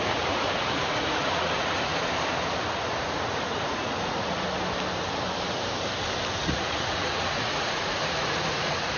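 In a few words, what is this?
fountain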